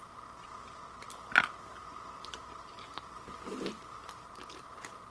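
Dry Maruchan Gold ramen noodles snapped between the fingers: one sharp crack about one and a half seconds in and a few fainter ticks. Around three and a half seconds in there is a short crinkle as the plastic and foil seasoning sachets are handled.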